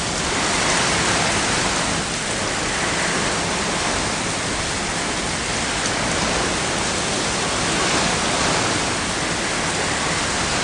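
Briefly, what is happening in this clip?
Heavy rain falling steadily in a summer thunderstorm: a dense, even hiss that swells and eases slightly.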